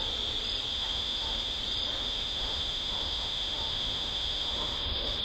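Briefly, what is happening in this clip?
Crickets singing: a steady, unbroken high-pitched trill, with a faint regular chirp just above it. Now and then a faint lower call slides down in pitch.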